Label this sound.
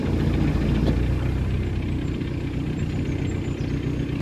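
boat engine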